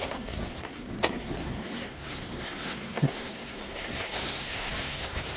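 Thin plastic bag rustling and crinkling as it is handled, with a few sharp clicks, the loudest a little over a second in.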